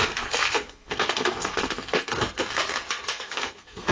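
Latex modelling balloons being twisted and handled: a rapid, irregular run of small creaks and crackles as the rubber rubs and twists against itself.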